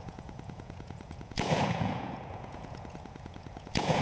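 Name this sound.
rifle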